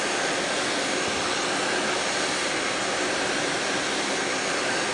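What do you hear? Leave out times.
Hand-held hair dryer running steadily, blowing air to blow-dry a section of hair.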